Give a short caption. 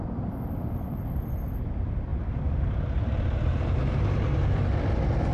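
Airbus A320neo-family airliner's jet engines roaring through the landing rollout after touchdown. The roar builds.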